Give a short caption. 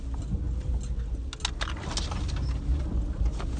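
Vehicle running along a rough dirt forest track: a steady low engine rumble with constant irregular rattling and knocking from the bumps.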